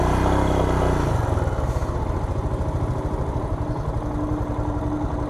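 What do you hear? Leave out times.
Royal Enfield Himalayan's 411 cc single-cylinder engine running at low revs with a steady low beat.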